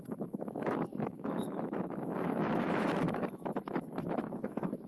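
Wind buffeting the microphone, building to its loudest about three seconds in and then easing off.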